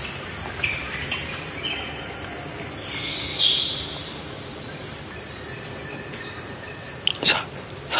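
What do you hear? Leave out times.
Steady high-pitched drone of forest insects in two close bands.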